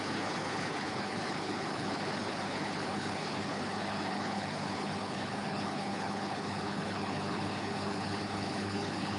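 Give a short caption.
Tractor engine running steadily, a continuous mechanical hum with several steady tones.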